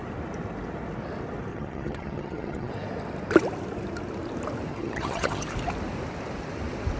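Shallow stream running over stones, with one sharp splash about three and a half seconds in and a few smaller splashes after it as a trout is released into the water.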